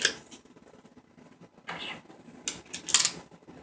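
A few light clicks and small metallic clinks from a bolt, washer and CD being handled and fitted into a plywood-and-rubber sanding jig, loudest about three seconds in with a brief high ring.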